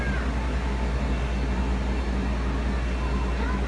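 A steady low hum, with a few faint short high calls at the start and near the end.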